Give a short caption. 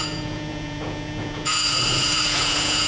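Telephone ringing.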